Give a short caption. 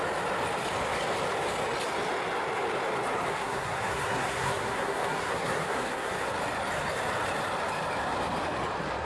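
Electric-hauled freight train passing close by.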